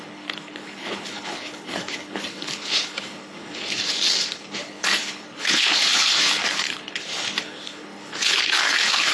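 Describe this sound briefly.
A long knife sawing through a slab of stollen with a crisp flaked-almond topping, crunching in repeated strokes with small cracks and clicks.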